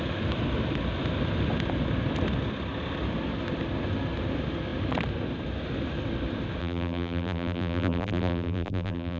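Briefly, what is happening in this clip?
Steady engine and road noise of a vehicle driving slowly, heard from inside its cab.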